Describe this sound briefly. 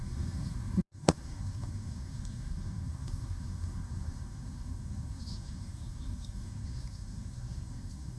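Steady outdoor ambient noise beside a fishing pond.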